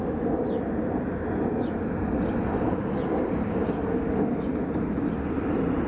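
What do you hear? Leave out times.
Boeing 737-400 jet engines (CFM56-3 turbofans) at takeoff thrust as the airliner climbs away, a loud, steady, rumbling roar.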